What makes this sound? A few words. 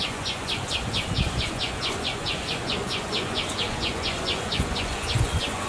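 animal call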